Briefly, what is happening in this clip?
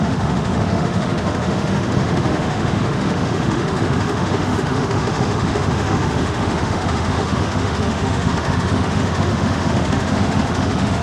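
Small narrow-gauge diesel shunting locomotive's engine running steadily as it hauls an open passenger coach slowly along the track.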